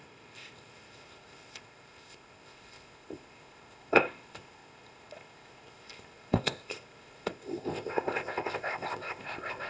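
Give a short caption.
Stanley No. 4 plane iron, clamped in a roller honing guide, rubbed back and forth on a wet sharpening stone to hone the bevel.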